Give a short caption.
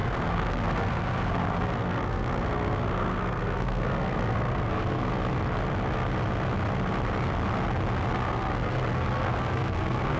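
TVS Ntorq 125 Race Edition scooter's single-cylinder engine accelerating hard from a standstill.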